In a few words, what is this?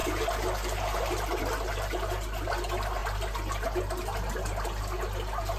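flowing water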